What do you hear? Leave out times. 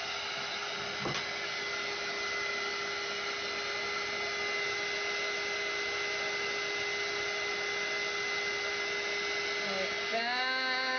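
Small handheld craft heat tool blowing steadily, a fan whir with a steady hum, drying wet ink on canvas.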